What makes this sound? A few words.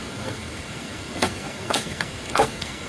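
chopping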